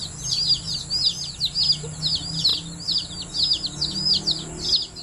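A box of few-days-old chicks peeping without a break: a quick, steady run of high, falling peeps, about three a second.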